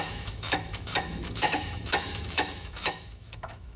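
Car lift being raised, its safety latches clicking about twice a second over a steady low hum.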